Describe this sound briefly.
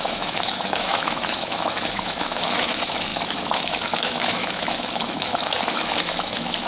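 Thick tomato-based gravy simmering in a heavy black kadai, bubbling and popping steadily, with a spatula stirring through it at times.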